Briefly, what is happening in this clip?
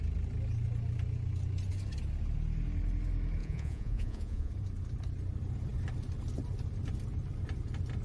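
Engine and road noise from inside the cab of an off-road vehicle driving slowly over rough field, with many loose rattles and knocks as it jolts along.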